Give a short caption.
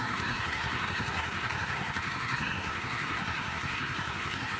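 Two-wheel walking tractor's single-cylinder diesel engine running steadily under load while it pulls a disc plough through the soil, with a fast, even firing beat.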